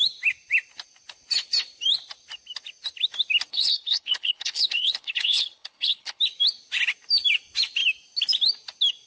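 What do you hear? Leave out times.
Lesser green leafbirds (cucak ijo mini) calling back and forth in quick, dense chattering chirps, like two birds fighting: a lure call mixed for trapping this species. A faint steady high whine runs behind the calls.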